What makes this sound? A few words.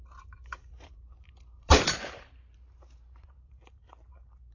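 gunshot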